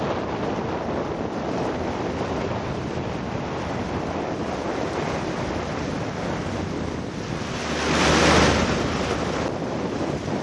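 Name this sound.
wind noise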